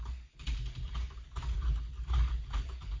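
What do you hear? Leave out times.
Typing on a computer keyboard: a fairly quiet, irregular run of keystroke clicks with soft low thumps.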